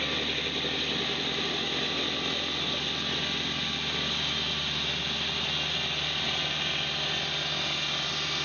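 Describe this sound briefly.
Kubota B3200 compact tractor's three-cylinder diesel engine running steadily while its front-mounted snowblower throws slush.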